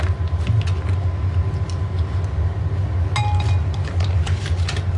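Light scrapes and taps of a silicone spatula pushing butter from its foil wrapper into a glass measuring jug, with one brief ringing clink of the spatula against the glass a little past three seconds in. A low steady hum runs underneath.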